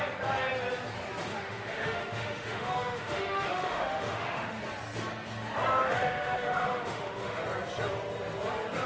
Joys Entry, Belfast, UK - The Entries
Recording of a cover band playing at Jailhouse, outdoor crowd, laughter, chatter, yells, passers-by, glassware, pub ambience, instruments, singing.
Ulster, Northern Ireland, United Kingdom, 27 March 2022, 17:31